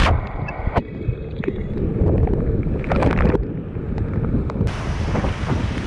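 Roar of a flooded whitewater river heard from a kayak running big rapids, with wind and spray buffeting the microphone. There is a loud splash just under half a second in. The sound then turns muffled for a few seconds as the kayak ploughs through a breaking wave and water covers the microphone, and it opens up again near the end.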